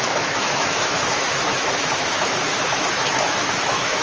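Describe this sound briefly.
Heavy rain falling steadily onto flooded ground and garden foliage: a dense, even hiss with the odd sharper drip tick.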